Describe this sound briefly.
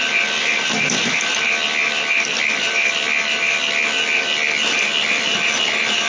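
K'NEX ball machine's plastic gear train turning under its motor with a steady, rapid clicking of gear teeth.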